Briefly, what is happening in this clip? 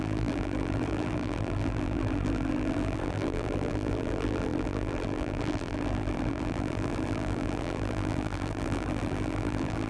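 Scania K230UB city bus heard from inside the passenger cabin while under way: a continuous diesel engine and drivetrain drone with road rumble.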